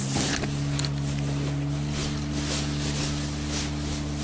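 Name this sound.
outboard motor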